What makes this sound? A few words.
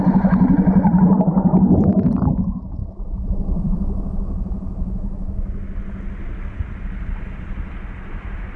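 outboard motor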